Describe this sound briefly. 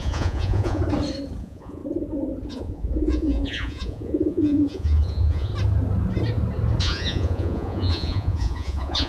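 Zebra finches chirping and chattering in quick bursts of high notes, with wings fluttering now and then.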